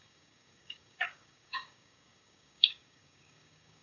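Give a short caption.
A few faint, scattered clicks and small taps from handling the soldered SMD-to-DIP adapter and touching its pins with tweezers.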